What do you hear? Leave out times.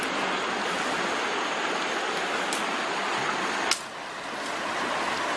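Steady rush of a small stream running over rocks.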